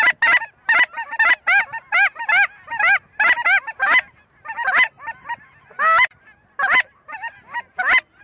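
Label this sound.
geese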